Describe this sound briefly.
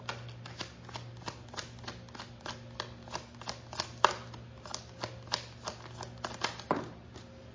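Tarot deck being shuffled by hand.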